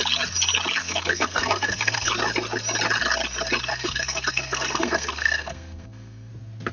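Electric hand mixer beating thick cake batter in a metal bowl: a low motor hum under wet churning and rapid clicking of the beaters. The mixer stops about five and a half seconds in.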